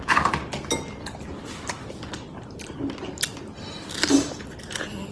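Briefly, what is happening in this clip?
Close-up mouth sounds of people eating mustard-dipped strawberries fast: wet biting, chewing, slurping and smacking with many small clicks.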